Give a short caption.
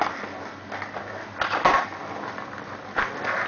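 Skateboards rolling on concrete, a continuous rumbling roll broken by frequent sharp clacks and knocks of boards and wheels, a few of them much louder than the rest.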